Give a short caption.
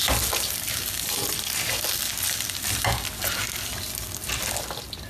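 Silicone spatula stirring roasted grated coconut into a thick vegetable and chana dal curry in a stainless steel pot: faint, uneven scraping and rustling, with a few sharper knocks of the spatula on the pot.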